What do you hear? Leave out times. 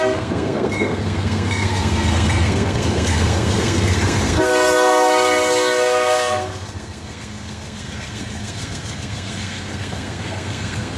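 Freight cars rolling past with steady wheel and rail clatter.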